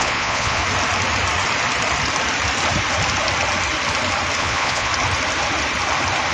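Steady rain falling on a wet asphalt road and pavement, a continuous even hiss.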